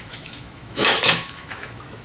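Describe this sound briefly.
Snow crab leg shells being snapped and cracked apart by hand.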